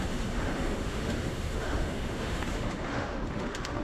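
Full-suspension mountain bike rolling fast along a dirt singletrack on knobby Maxxis Minion tyres, with wind rushing over the camera microphone. Scattered clicks and rattles come through, most of them near the end.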